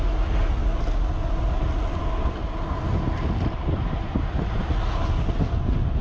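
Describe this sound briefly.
Wind buffeting the microphone on a mountain bike coasting fast downhill on pavement: a loud, steady rumble with a faint wavering whine underneath.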